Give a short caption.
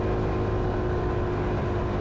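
A vehicle's engine running at a steady speed on the move, a constant drone with no change in pitch or loudness.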